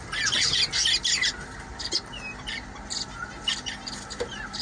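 Small cage birds, budgerigars among them, chirping in short high calls, busiest in the first second and a half and then scattered.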